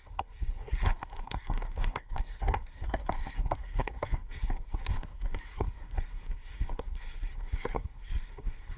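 Running footsteps pounding a leaf-covered dirt trail, about three a second and uneven, over a heavy low rumble and thumps from a handheld camera jostled with each stride.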